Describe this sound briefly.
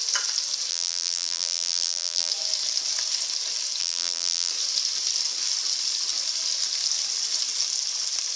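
Sliced onions sizzling steadily in hot oil in a kadhai as they are sautéed towards browning, stirred with a spatula, with a couple of light knocks of the spatula against the pan.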